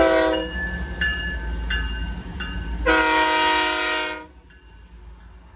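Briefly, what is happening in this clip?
Canadian Pacific GE ES44AC locomotive passing close by and sounding its horn.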